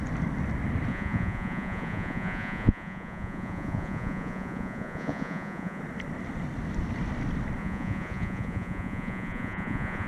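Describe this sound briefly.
Ocean surf and water washing around a camera held at the water's surface, with wind on the microphone.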